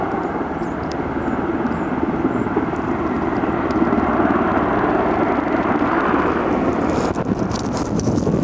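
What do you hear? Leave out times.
Steady engine noise mixed with wind.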